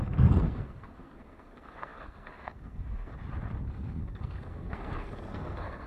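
Skis scraping over packed, bumpy mogul snow: a rough, uneven hiss that is loudest about half a second in, then eases.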